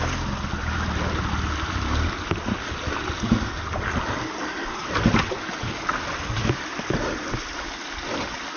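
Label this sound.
dirt bike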